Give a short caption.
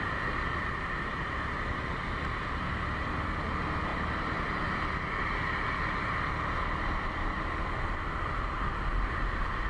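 Steady rush of riding wind buffeting an action camera's built-in microphone on a moving motor scooter, with the scooter's engine and passing traffic underneath.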